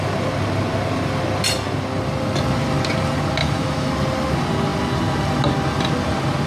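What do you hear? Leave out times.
A few sharp knocks and clinks of spoons against a cooking pot, over a steady low hum.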